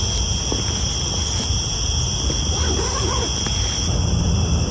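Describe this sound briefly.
Steady chorus of night insects, a continuous high trill, over the low rumble and soft rustling of nylon bivy and sleeping-bag fabric being handled as someone settles into the tent.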